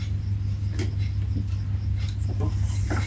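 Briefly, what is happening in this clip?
Spinning wheel running steadily while plying silk with merino.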